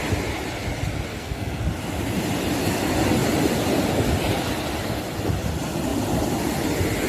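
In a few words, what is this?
ocean waves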